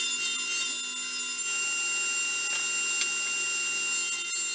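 Table saw running and ripping a pallet-wood board fed with a push block, a steady whine with the rasp of the blade in the wood.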